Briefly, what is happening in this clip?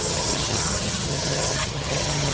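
String trimmer running at speed, cutting grass along a foundation wall.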